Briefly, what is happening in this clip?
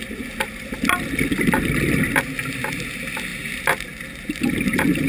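Scuba diver's breathing through a regulator, heard through a GoPro's underwater housing.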